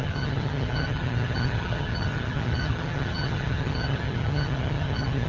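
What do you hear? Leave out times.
International HX truck's diesel engine idling.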